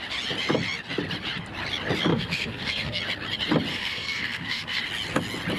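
A large flock of gulls calling all at once: a dense, unbroken chorus of high cries.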